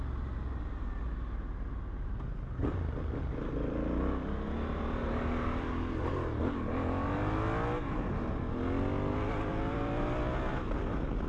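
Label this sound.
motorcycle engine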